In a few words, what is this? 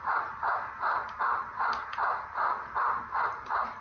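model locomotive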